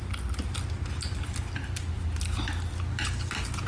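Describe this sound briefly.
Close-up eating sounds: chewing of roast pork and winged beans, with frequent sharp clicks of chopsticks and a metal spoon against a ceramic plate. A steady low hum runs underneath.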